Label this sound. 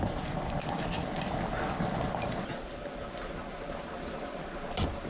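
knife chopping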